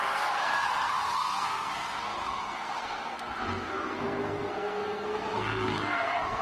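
Tyre and road noise from a camouflaged prototype sedan driving away through a corner on a racetrack, with brief thin tyre squeals. About three and a half seconds in, the engine of an approaching camouflaged Mercedes-AMG GLC prototype comes in over it.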